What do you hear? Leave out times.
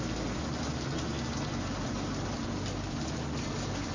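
Heavy rain pouring down in a steady, even hiss during a downpour.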